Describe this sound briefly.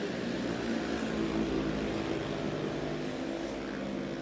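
Racing motorcycle engines running at high revs.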